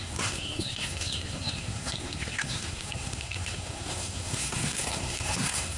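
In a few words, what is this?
small animal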